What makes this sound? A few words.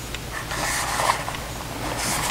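cardboard box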